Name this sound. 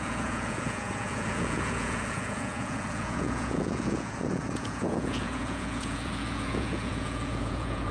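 truck engine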